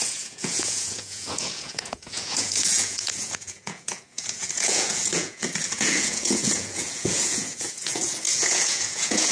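Cardboard shipping box being torn open by hand, its flaps pulled back with irregular rips and clicks, then plastic packaging crinkling as the bagged parts inside are handled.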